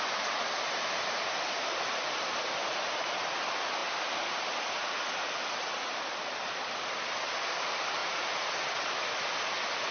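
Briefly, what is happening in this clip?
Mountain river rushing down a rocky cascade: a steady, dense rush of white water.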